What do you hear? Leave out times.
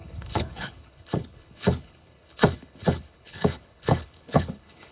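Spatulas knocking and scraping against a large wok while stir-frying pechay with shrimp.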